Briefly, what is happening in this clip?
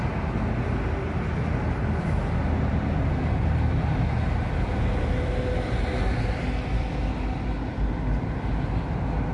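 Steady motorway traffic noise, an even rush of passing cars and trucks at a constant level.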